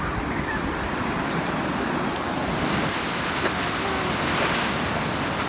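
Small waves washing onto the shore in a steady hiss, with wind rumbling on the microphone.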